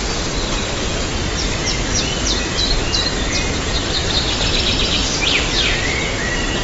Bredereiche, Fürstenberg/Havel, Deutschland - forest ambience
forest ambience near small lake Schulzensee
(Sony PCM D50, DPA4060)